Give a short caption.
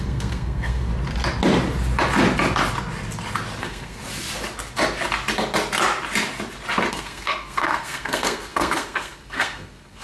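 Cardboard handling: a door of a cardboard tea advent calendar is pushed open and a small box and paper tea sachet are pulled out, giving a run of crinkles, scrapes and clicks that come and go.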